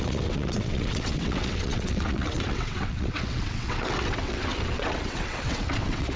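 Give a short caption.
Wind buffeting the microphone of a camera on a mountain bike ridden fast downhill, with the tyres crunching over dirt and gravel and frequent clicks and rattles from the bike over rough ground.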